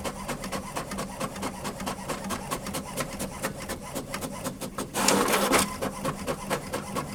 Sound effects > Objects / House appliances
HP Printer - Printing 3
Recorded on TASCAM - DR-05X; My HP printer at home, printing.
print, printer, hp, printing